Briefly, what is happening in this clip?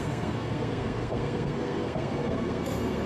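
Avanti West Coast Class 390 Pendolino electric train approaching and passing, its wheel-on-rail rumble growing steadily louder.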